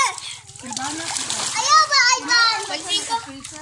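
Children squealing and calling out, with water splashing. The loudest high-pitched squeals come at the very start and again about two seconds in.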